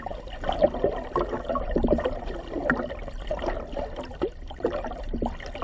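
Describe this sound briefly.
Muffled water rushing and sloshing around an underwater camera housing, swelling and fading irregularly, with scattered small ticks.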